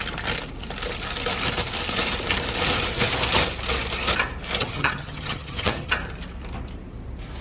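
Plastic packing film crinkling and rustling with many small crackles as it is handled and pulled between the steel rollers of a packing machine. It is loudest in the middle and dies down near the end.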